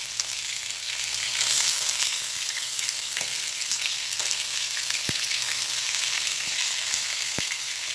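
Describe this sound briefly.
Spice-coated chicken pieces frying in hot oil in a pan.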